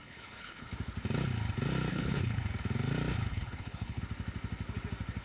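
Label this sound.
motorcycle engine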